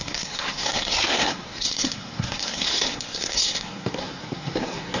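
Foil-wrapped 2022 Bowman Jumbo trading card packs crinkling as they are handled and stacked, in several short bursts.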